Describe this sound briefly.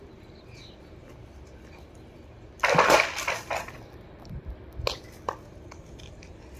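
Leafy branch being hauled by rope up the inside of a concrete well.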